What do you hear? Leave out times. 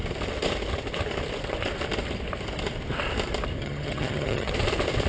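Bicycle ridden fast over a bumpy dirt and gravel path: a steady rumble of the tyres on the rough surface, with frequent knocks and rattles from the bike.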